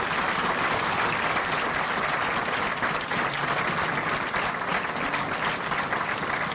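Theatre audience applauding: dense, steady clapping from many hands, with the performers on stage clapping along.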